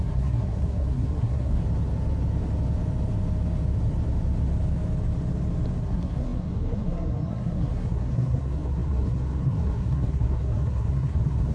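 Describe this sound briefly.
Steady low engine and road rumble of a moving vehicle, heard from inside its cab, with a faint steady hum above it.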